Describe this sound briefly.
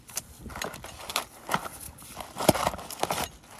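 Irregular metallic clicks and knocks of a steel tie rod assembly and clamped locking pliers being handled as a new tie rod end is threaded onto its adjusting sleeve.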